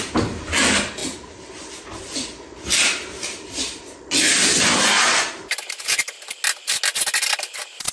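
A small trowel scraping and working mortar around a shower drain on a tiled floor: several rough scraping strokes, the longest near the middle, then a run of quick light clicks and taps.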